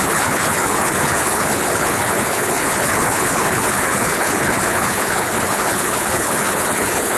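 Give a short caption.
Pressure washer jet spraying water onto a concrete driveway and kerb: a steady, even hiss of spray.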